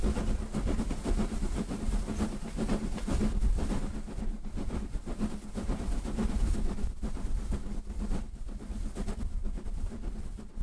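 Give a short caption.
Southern Railway S15 No. 506, a two-cylinder 4-6-0 steam locomotive, working hard up a steep gradient: loud exhaust beats over a continuous low rumble of wheels on rail, heard from close behind the engine.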